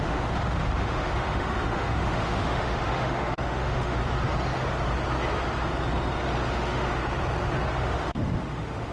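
Diesel-powered train passing, with a steady low engine drone under heavy rumbling noise; the sound breaks off abruptly twice, a little over a third of the way in and again near the end, where the footage cuts.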